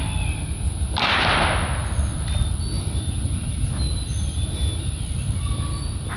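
A single sharp crack about a second in, with a noisy tail that fades over about half a second. Faint short high chirps and a steady thin high whine sit behind it.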